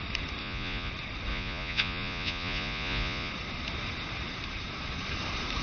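Heavy storm surf from an approaching hurricane breaking and washing over rocks, a steady rushing with wind, muffled through a GoPro's waterproof housing. A few sharp clicks cut through, the loudest about two seconds in.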